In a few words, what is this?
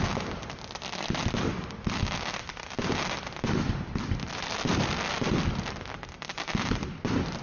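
fireworks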